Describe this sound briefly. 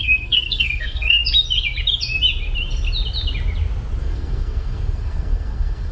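A songbird singing in long phrases of rapid high notes, three bouts with pauses between them, over a steady low rumble.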